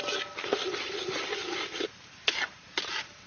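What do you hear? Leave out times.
Metal spatula scraping and tapping around a wok while stirring minced aromatics in oil.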